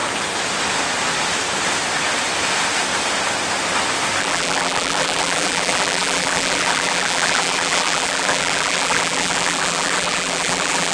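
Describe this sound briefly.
Waterfall pouring down a cliff into a pool: a loud, steady rush of falling and splashing water.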